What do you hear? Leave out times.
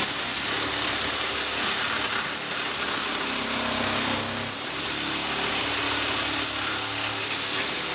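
DeWalt DCS310 12V Max pivot reciprocating saw running steadily, its blade cutting into wood with a continuous buzzing rasp.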